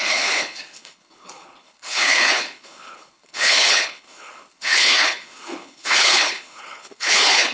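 A man blowing up a rubber balloon by mouth: seven hard puffs of breath into the balloon, about one every one to two seconds and coming quicker towards the end, with short breaths drawn in between.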